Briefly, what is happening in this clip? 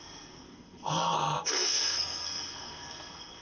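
A man taking slow, deep breaths in and out through the mouth as a warm-up breathing exercise.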